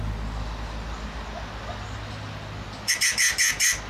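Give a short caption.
Rufous treepie calling.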